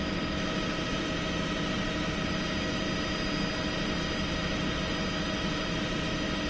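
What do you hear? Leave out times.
Helicopter in steady cruise heard from inside the cabin: an unbroken engine and rotor drone with several constant whining tones over it.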